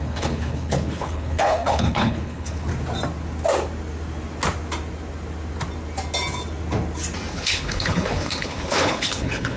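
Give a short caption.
Hamaguri clams being shucked with a knife: scattered clicks and clinks of steel blade on shell and of shells knocking against a metal tray, over a steady low hum.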